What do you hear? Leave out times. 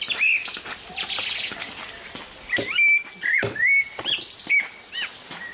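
Songbirds chirping and singing over and over.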